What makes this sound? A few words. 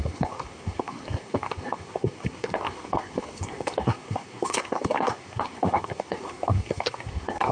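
horse hooves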